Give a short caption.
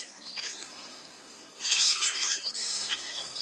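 A flock of European starlings with wings flapping as birds come to and leave the hand. Bursts of squeaky, clicking, whistling chatter come and go throughout.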